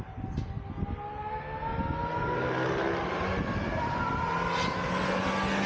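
Aston Martin Valkyrie's Cosworth V12 approaching flat out, its high engine note climbing in pitch and growing louder as it nears. Near the end the pitch falls away as the car passes by.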